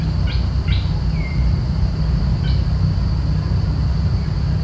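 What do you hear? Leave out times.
Steady high-pitched insect drone over a low rumble, with a few short chirps.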